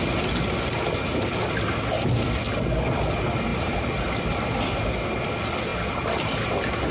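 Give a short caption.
Running water, steady throughout, with a few short knocks and clatters.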